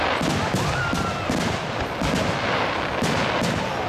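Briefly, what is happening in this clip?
Aerial fireworks shells bursting one after another in an irregular string of sharp bangs.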